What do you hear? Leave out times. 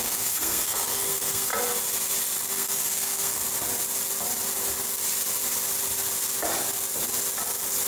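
Grated coconut, onion, dried red chillies and curry leaves dry-roasting in a nonstick pan without oil: a steady sizzle, with the wooden spatula scraping and tapping the pan now and then as it is stirred.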